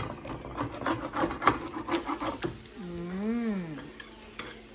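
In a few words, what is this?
pizza cutter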